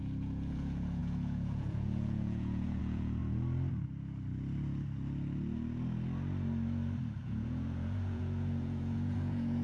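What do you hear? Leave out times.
Side-by-side UTV engine revving up and down as it spins donuts through deep mud.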